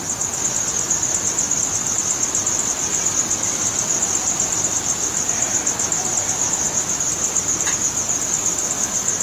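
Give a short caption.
Crickets trilling.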